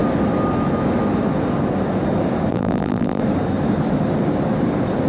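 Railway station ambience under a large train shed: a steady, loud drone from trains standing at the platforms, with a faint high whine that fades out about one and a half seconds in.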